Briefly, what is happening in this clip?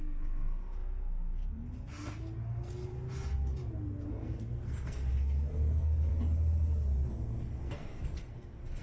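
Scania N94UB Omnicity bus heard from inside near the front.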